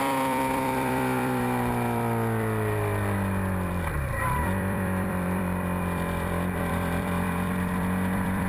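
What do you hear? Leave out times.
Suzuki SV650's V-twin engine running hard on track. The revs rise and fall with throttle and gear changes.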